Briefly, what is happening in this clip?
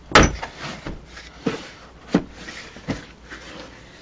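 Hard plastic tap and die set case being handled and opened on a workbench.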